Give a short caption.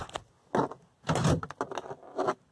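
Volvo 740 driver's door lock and electric central-locking clicking and thunking again and again as the lock is worked by hand. The sound is an irregular run of sharp clicks and knocks, with a few louder thunks among them.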